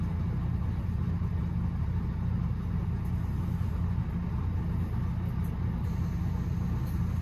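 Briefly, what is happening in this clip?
Bus engine running steadily with a low hum and road noise.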